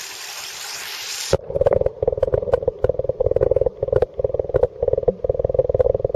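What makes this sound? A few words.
underwater camera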